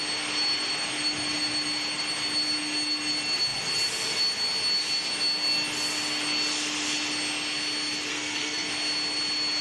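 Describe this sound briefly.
Steel-bar induction heating and quenching line running: a steady, unbroken industrial din with a constant high whine over it.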